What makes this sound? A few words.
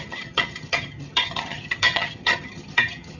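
spoon and strainer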